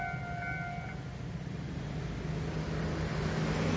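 Railway level-crossing warning signal sounding a steady multi-pitch tone that stops about a second in, as the crossing clears. Motor scooters and cars then start moving, their engines and tyres rising into a steady hum.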